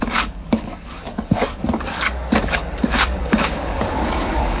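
A scoop stirring and scraping dry, crumbly groundbait of breadcrumbs, rice pollard and powdered bait around a bait bucket. It makes uneven gritty scraping strokes, a couple a second, which run together into a continuous rustling shuffle about three and a half seconds in.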